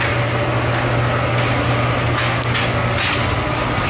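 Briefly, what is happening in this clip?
A steady low hum, like a running fan or air handler, with a few faint scattered knocks and taps.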